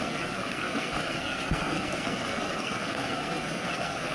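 Small creek spilling over rocks in a low cascade: a steady rush of running water. A single brief knock sounds just under two seconds in.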